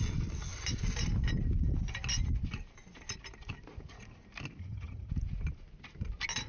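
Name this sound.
corer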